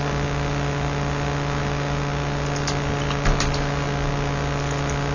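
Steady electrical mains hum under a handful of light computer clicks, a cluster about three seconds in and a few more near the end.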